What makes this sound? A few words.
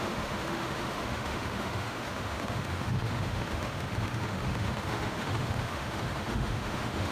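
rain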